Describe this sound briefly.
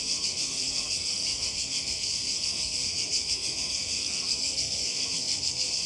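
A dense chorus of cicadas shrilling without a break, a steady high-pitched buzz with a fast flutter in it.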